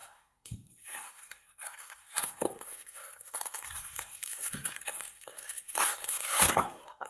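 Cardboard mailer box sealed with packing tape being opened by hand: irregular crinkling, scraping and tearing of tape and cardboard, loudest about six seconds in.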